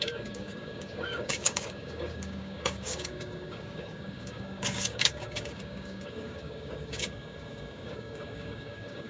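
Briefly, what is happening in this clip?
Thin laser-cut aluminium vent slats clicking and tapping faintly against each other as they are slid into their slots and held together by hand. The small clicks come irregularly, in little clusters.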